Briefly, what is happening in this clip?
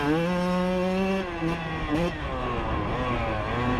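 Kawasaki KX125 two-stroke dirt bike engine revving hard and backing off, over and over: the pitch climbs.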